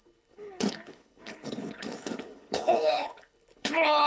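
A man sobbing in short, choking bursts with gasping breaths between them, growing louder near the end.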